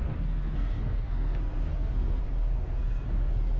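Steady low rumble of wind buffeting the microphone of a moving bicycle, over the even noise of city street traffic.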